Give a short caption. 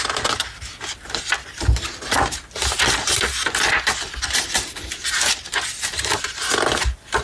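Pages of a handmade junk journal of paper, card and envelopes being turned and handled: irregular paper rustling, rubbing and flapping.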